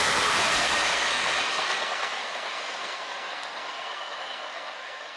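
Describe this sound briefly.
Express passenger train's coaches rushing past at speed, a dense roar of wheels on rail.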